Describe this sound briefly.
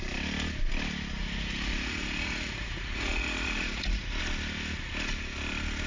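Dirt bike engine running and revving up and down as it is ridden along a wooded single-track trail, with a few sharp knocks from the bike and rider over bumps.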